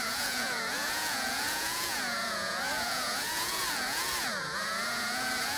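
GEPRC CineLog35 FPV drone's brushless motors and propellers whining in flight, the pitch rising and falling constantly with the throttle. The whine drops briefly and climbs back about four and a half seconds in.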